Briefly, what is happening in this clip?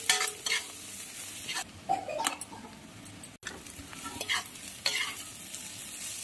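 Food sizzling as it fries in a pan while a spoon or spatula stirs it, scraping against the pan with frequent short scrapes and clinks.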